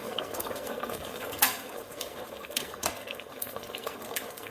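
Metal spoon stirring liver masala as it bubbles in an aluminium pressure cooker, over a steady bubbling sizzle. The spoon knocks against the pot's sides several times, loudest about one and a half seconds in.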